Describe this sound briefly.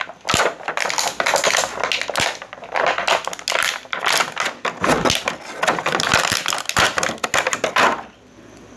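Clear plastic bag crinkling and rustling as it is worked off an action figure, with a few sharp clicks among the crackle.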